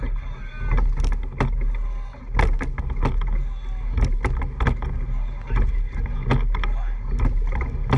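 Racing rowing eight under way, heard from low on the hull: a steady rush of water with repeated sharp knocks and splashes from the oars as the crew strokes.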